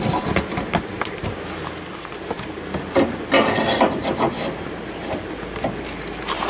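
Scattered small clicks, light knocks and rubbing as a metal furnace vent cover plate is handled and fitted over its opening on an RV's outside wall.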